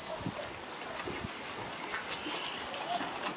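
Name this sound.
dog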